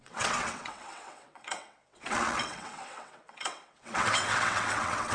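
Old Polaris snowmobile's two-stroke twin engine being pull-started: three pulls on the recoil starter, each a burst of cranking and firing, the third the longest, about a second and a half, as the engine catches and runs briefly for the first time after its rebuild.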